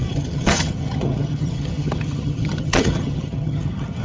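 Two sharp knocks about two seconds apart as grocery items are pulled off a store shelf and handled, over a low steady background hum.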